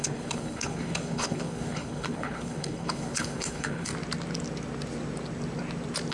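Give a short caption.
A three-week-old kitten eating wet cat food from a bowl: irregular, quick wet smacking and clicking of its mouth as it laps and chews, over a steady low hum.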